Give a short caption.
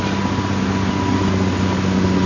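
The electric motor and gear drivetrain of an RC4WD Gelande 2 Defender 90 scale crawler whine as it crawls, with a steady high tone over a lower drive hum whose pitch shifts with the throttle.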